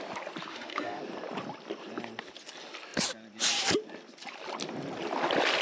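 Close-up water sloshing and handling noise as a wader moves in a shallow creek and handles a plastic water bottle, with two loud bursts of handling noise about two and a half and three and a half seconds in.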